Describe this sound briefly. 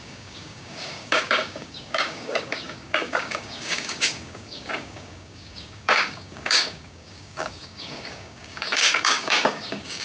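Irregular handling noises on a child's bicycle: scattered clicks, taps and plastic crinkling as a piece of plastic is fitted to the frame beside the wheel.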